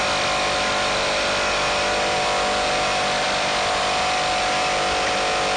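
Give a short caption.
Opened hermetic refrigerant compressor running without its lubricating oil, with antifreeze in its shell: a loud, steady mechanical din with a strong electric-motor hum, the compressor labouring toward seizure.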